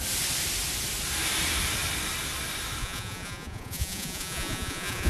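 Subway train's air brakes hissing as they release, one even hiss of about three and a half seconds that cuts off abruptly. Near the end the train's low rumble begins as it starts to pull out.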